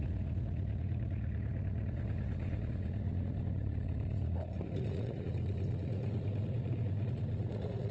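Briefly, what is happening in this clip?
VW Rabbit pickup's diesel engine heard close at the tailpipe, idling with its speed rising and falling several times as it is revved.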